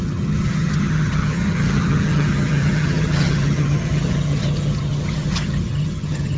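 A distant engine running steadily with a low drone. A hiss swells and fades in the middle, with a few faint clicks.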